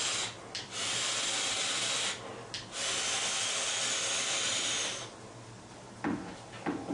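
Vaping on an Ample Mace sub-ohm tank: a steady hiss of breath drawn through the tank's airflow and blown out as clouds, in three long stretches, with no popping from the coil. A few short puffs of breath near the end.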